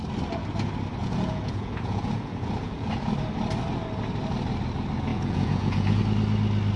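Diesel engine of a semi-tractor running under load as it tows a mobile home, growing louder over the last few seconds.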